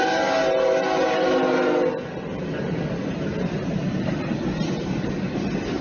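Freight train's multi-tone air horn sounding a held chord that cuts off about one and a half seconds in, followed by the steady rumble of the locomotive and freight cars rolling past the crossing.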